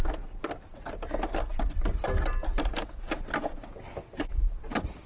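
Irregular plastic clicks and knocks of a car's air intake duct and air box being worked back into place by hand, with a short squeak about halfway through.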